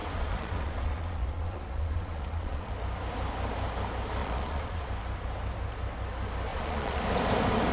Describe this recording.
Sound of the waves, On the coast, Zoom H2n MS+XY +Sptial Audio